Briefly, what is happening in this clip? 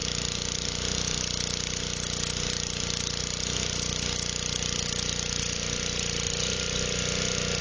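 Small BSA petrol engine running by itself just after a cold start, having sat unused for a couple of months.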